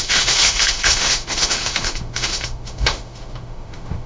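Trading cards being slid and flicked through the hands one after another: a quick run of dry, papery rubs and snaps, thickest in the first second, with a couple of sharper clicks later.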